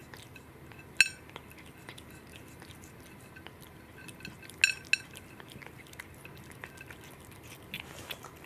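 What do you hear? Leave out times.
A cat eating raw salmon off a ceramic plate, chewing quietly.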